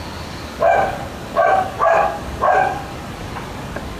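A neighbour's small dog barking, four barks about half a second apart starting about a second in.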